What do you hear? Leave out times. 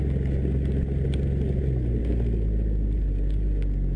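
John Deere Gator 855D's three-cylinder diesel engine running at a steady speed while the vehicle drives over a muddy dirt track, heard from beside the front-left wheel.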